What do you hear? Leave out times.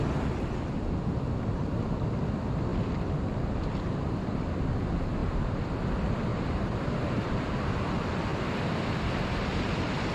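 Ocean surf washing in around the microphone, a loud continuous rush of foam and water that swells with each incoming wave.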